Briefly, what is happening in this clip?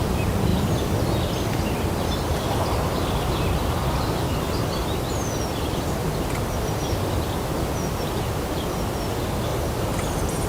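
Steady low background rumble with many faint, short chirps of small birds scattered throughout.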